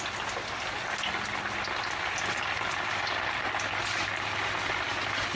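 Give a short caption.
Coated fish fillets frying in a skillet of hot oil.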